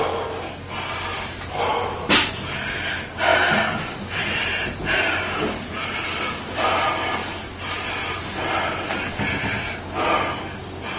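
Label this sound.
breathing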